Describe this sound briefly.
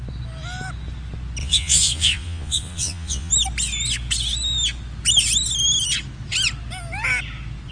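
Infant macaque squealing.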